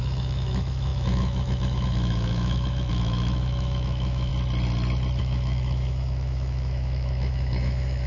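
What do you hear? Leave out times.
Heavy diesel engine of a construction machine running steadily at a constant low pitch.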